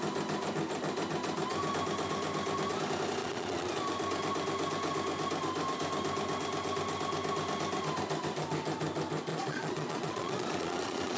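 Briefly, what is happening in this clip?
CNY E900 embroidery machine stitching out a design: a rapid, steady chatter of the needle.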